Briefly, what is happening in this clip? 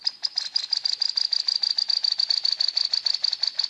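A bird calling.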